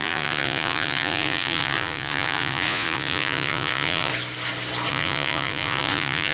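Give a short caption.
A World War Two-era propeller warbird's piston engine drones overhead.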